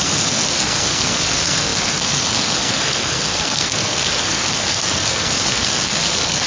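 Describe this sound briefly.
Heavy tropical downpour hissing steadily on pavement and road. Low rolls of thunder rumble under it several times.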